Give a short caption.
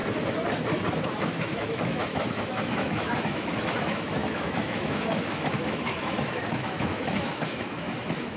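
Edison steam locomotive running, a quick steady beat throughout.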